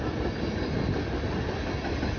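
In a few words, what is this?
freight train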